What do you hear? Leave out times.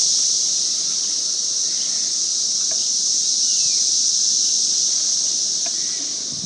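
Steady, high-pitched insect chorus buzzing without a break.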